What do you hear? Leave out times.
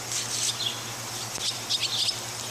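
Outdoor evening ambience of small birds chirping in many short, quick high notes.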